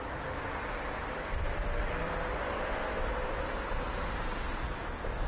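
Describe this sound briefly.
Street traffic.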